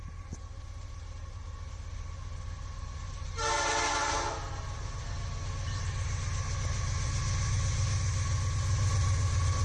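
Diesel freight locomotive approaching, its low engine rumble growing steadily louder as it draws near. It gives one horn blast about a second long, around three and a half seconds in.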